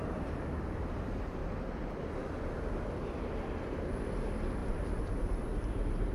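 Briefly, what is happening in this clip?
GMC Hummer EV electric pickup moving slowly.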